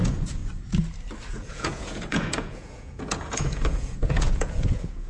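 Metal-clad barn door being pulled shut and latched by hand: scattered knocks, scrapes and sharp clicks of wood and metal as a metal pin is pushed into the door frame.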